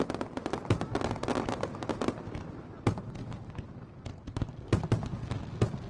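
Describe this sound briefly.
Aerial firework shells bursting in rapid succession, a dense barrage of bangs and crackles.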